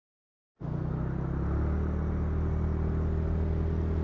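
Silence, then about a second in the sound cuts in: a motor scooter's engine running steadily under way, with wind and road noise.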